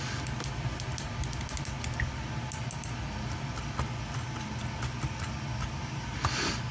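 A quick run of small, sharp clicks and taps of hard objects, a few with a brief high ring, over the first three seconds, then a short soft hiss near the end.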